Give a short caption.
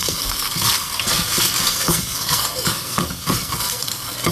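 Eggs sizzling in a ceramic nonstick frying pan while a utensil stirs and scrapes them, with irregular sharp taps of the utensil against the pan.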